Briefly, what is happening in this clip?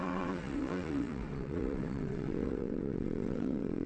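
BMW G310RR's single-cylinder engine running at low road speed, its revs rising and falling as it is ridden.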